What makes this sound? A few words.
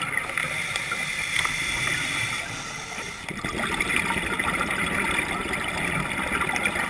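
scuba regulator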